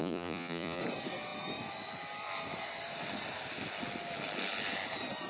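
450-class RC helicopter flying aerobatics: a steady high whine from the motor and drivetrain over the whoosh of the rotor blades, swelling louder about four seconds in.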